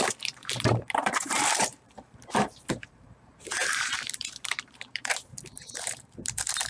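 Plastic wrap and foil trading-card packs crinkling and tearing by hand as a Bowman Chrome baseball box is opened: a run of short crackles, a longer rustling rip just after halfway, and dense crackling near the end.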